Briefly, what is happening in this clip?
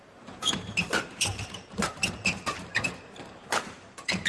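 Badminton rally.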